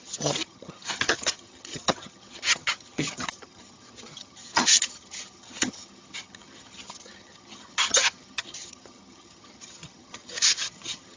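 Handling noise of leather lace being threaded and pulled through a leather baseball glove: irregular short rubs, squeaks and rustles, with a few louder pulls.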